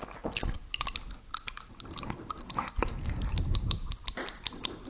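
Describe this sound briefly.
Tongue and mouth sounds made right at the microphone: a continuous run of rapid, wet tongue clicks and smacks, with a few heavier, deeper passages.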